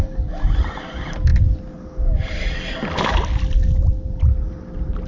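Small hooked fish splashing and thrashing at the water's surface as it is reeled in, with scattered knocks over a faint steady hum.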